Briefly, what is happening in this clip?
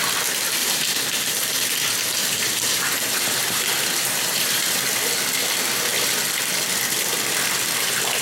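Heavy thunderstorm rain falling steadily: a constant rush of water with scattered small drips and splashes.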